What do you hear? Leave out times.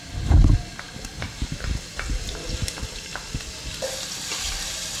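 Chopped ginger and garlic crackling and sizzling in hot oil in a nonstick pot, stirred with a wooden spatula.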